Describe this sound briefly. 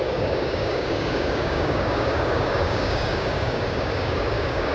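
An Emirates Airbus A380-861's four Engine Alliance GP7270 turbofans running with a steady rush. The sound dips a little.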